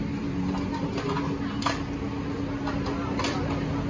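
Steady mechanical hum of the electric blowers that fan the charcoal cooking stoves. Over it come a few sharp metallic clanks of woks and utensils, the loudest about two seconds in.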